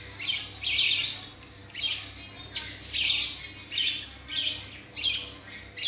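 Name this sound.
budgerigar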